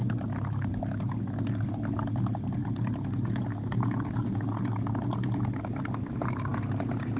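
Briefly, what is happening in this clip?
Small petrol engine of a mini speedboat idling steadily, with water splashing and lapping over it.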